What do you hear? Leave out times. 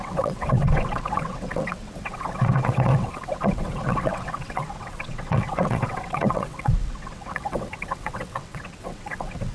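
Kayak paddle strokes in lake water.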